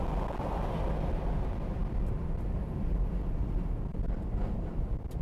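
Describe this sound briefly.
Sportbike engine revving up and down.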